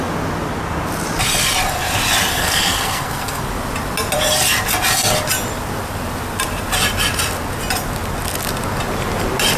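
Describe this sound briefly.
Metal utensils scraping and clicking on a hot steel crepe griddle while a crisp, lacy crepe is worked and lifted, with light sizzling. A steady low hum runs underneath.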